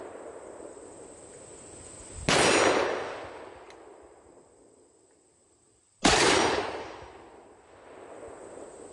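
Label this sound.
revolver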